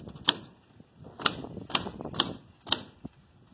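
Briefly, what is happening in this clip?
Pneumatic nail gun firing nails into roof sheathing.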